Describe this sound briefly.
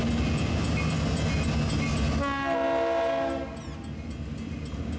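GP38 diesel locomotive's horn sounding the grade-crossing signal: two long blasts, a short one and a long one.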